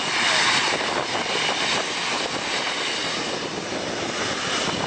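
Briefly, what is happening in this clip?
Aircraft engine noise.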